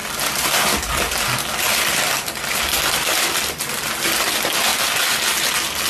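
Paper burger wrapper crinkling and rustling as a hamburger is unwrapped by hand, in a run of irregular crackles.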